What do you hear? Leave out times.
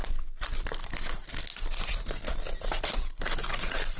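Clear plastic shrink wrap and card-pack wrappers crinkling and tearing as a sealed box of trading cards is opened by hand.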